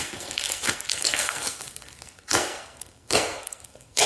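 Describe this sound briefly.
Hands squeezing, folding and poking a large mass of slime with glitter and small beads mixed in, making wet crackling squishes and pops of trapped air.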